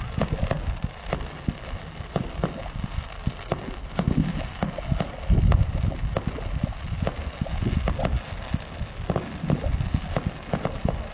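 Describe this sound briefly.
Aerial fireworks going off in quick succession.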